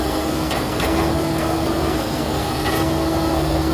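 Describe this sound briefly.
Heavy construction machine's diesel engine running. Its pitch rises and falls several times as the load comes and goes, with a few faint knocks.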